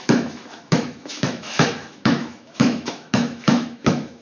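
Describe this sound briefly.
Basketball dribbled on a concrete garage floor.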